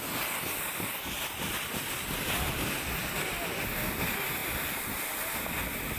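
Wind buffeting the microphone: a loud, steady rush with a low rumble.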